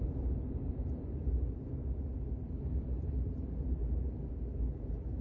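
Steady low rumble of an ATR 72's twin turboprop engines and its wheels rolling on the runway just after landing, heard inside the passenger cabin.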